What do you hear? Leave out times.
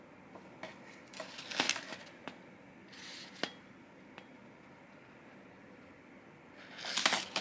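Small foil sachets being handled, torn open and crinkled by hand, in several short bursts of crackling.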